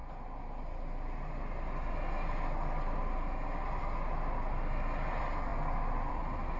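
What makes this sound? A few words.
car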